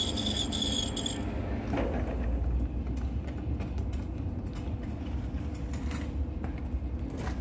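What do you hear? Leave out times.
Hafco centre lathe turning a high-tensile steel piston blank, the tool cutting with a steady hiss and a faint whine.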